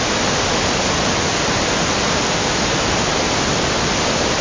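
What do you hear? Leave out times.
The flood-swollen Pemigewasset River rushing through rocky rapids and over Livermore Falls: a loud, steady rush of whitewater that does not let up.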